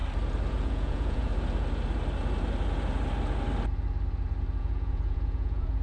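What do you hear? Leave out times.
Jeep Wrangler Rubicon 392's 6.4-litre HEMI V8 idling steadily.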